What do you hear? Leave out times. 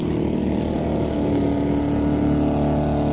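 Thai longtail racing boat engines running at high revs, their engine note wavering up and down as they race along the water.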